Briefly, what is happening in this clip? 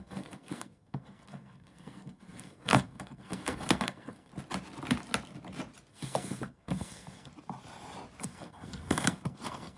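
Cardboard shipping box being opened with scissors: packing tape slit and torn and cardboard scraped, in short irregular rasps and clicks.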